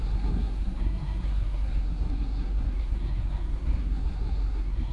梗枋漁港, 頭城鎮更新里 - In the fishing port
In the fishing port, Traffic Sound, Birdsong sound, Hot weather, Sound of Factory